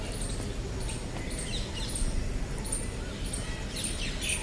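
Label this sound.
bird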